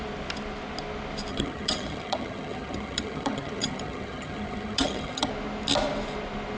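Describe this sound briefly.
A 12 mm bench chisel pushed by hand, paring small chips out of a sawn trench across a timber board: irregular sharp ticks and cracks as each chip breaks away, over a low steady hum.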